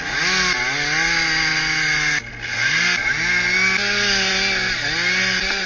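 Two-stroke chainsaw revving: it runs up to full speed and holds, drops off sharply about two and a half seconds in, then revs up again, dips briefly, revs once more and falls back near the end.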